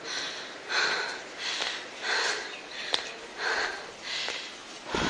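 A hiker panting hard, out of breath on a steep uphill climb, with rapid, regular breaths. A brief low rumble comes about five seconds in.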